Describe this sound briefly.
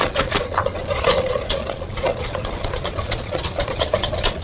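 Wire whisk beating rapidly against a stainless steel bowl, a fast continuous clatter of the wires on the metal as egg yolks, sugar and sweet wine are whisked thick over a water bath for sabayon.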